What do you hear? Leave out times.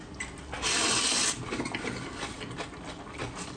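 Close-miked eating of a crunchy cold salad of shredded napa cabbage, carrot and glass noodles.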